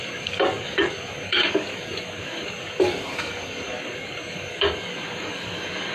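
Wooden spoon stirring diced watermelon rind in sugar syrup in a steel saucepan, knocking against the pan about six times at irregular intervals, the loudest about one and a half seconds in, over a faint steady hiss.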